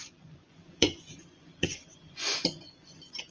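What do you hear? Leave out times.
Metal cutlery clinking and tapping against a ceramic plate: about eight short, sharp clinks at uneven intervals.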